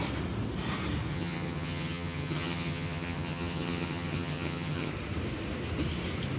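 Norfolk Southern mixed freight train's cars rolling past at speed: a steady rumble of steel wheels on the rails.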